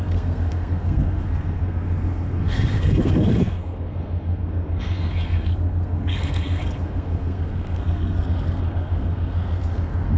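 A boat's outboard motor idles with a steady low hum. A few short hissy bursts come over it about two and a half, five and six and a half seconds in.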